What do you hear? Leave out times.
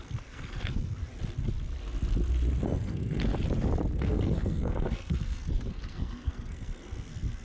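Mountain bike riding over the rollers of a dirt pumptrack, recorded from a camera on the bike.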